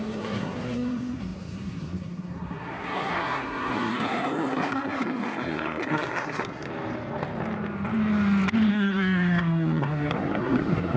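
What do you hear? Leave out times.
Race car engines passing one after another at speed, each engine note rising as the car approaches and dropping as it goes by, several cars overlapping.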